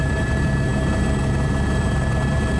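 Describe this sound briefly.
Helicopter in steady flight: a continuous deep rotor drone with several steady high whining tones from the engine laid over it.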